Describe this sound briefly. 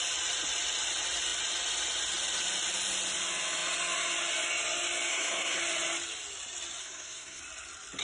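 Small angle grinder cutting through the plastic housing of a Cuisinart SCO-60 electric can opener.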